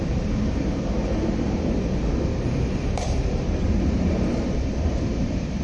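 Steady low outdoor rumble with no clear pitch, and one sharp click about two and a half seconds in.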